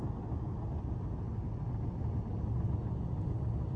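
Car on the move: a steady low rumble of road and engine noise, with no distinct events.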